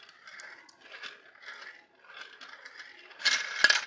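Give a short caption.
Glass marbles rolling around a plastic marble-run funnel: a steady rolling rattle, broken by sharp clicks as the marbles knock into each other and drop through the funnel's hole. The clicks come in bursts.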